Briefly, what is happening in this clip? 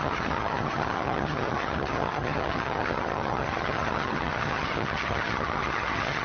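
Concert crowd screaming without a break, loud enough to overload and distort a phone's microphone.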